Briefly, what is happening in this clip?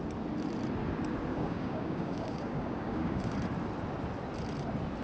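Steady, low rumble of the jet engines of the Blue Impulse's six Kawasaki T-4 jets flying in formation high overhead, heard from the ground.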